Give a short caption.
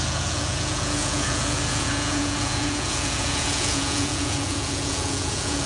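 Union Pacific GE diesel-electric freight locomotives passing close by.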